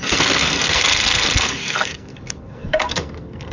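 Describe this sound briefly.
Ryobi cordless impact driver with a 13/16 socket hammering on a wheel's lug nuts to break them loose.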